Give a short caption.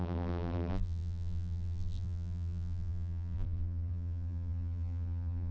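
Wind buffeting the microphone.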